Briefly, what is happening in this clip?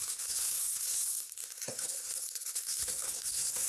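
Clear plastic bag crinkling as it is opened and handled, with the small metal mounting hardware inside clinking.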